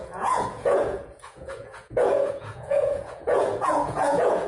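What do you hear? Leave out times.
Kennel dogs barking in rapid, nearly nonstop runs.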